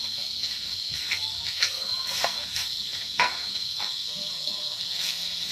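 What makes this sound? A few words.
rooster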